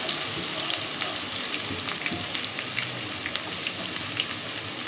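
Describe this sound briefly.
Sliced onion frying in hot oil in a pan.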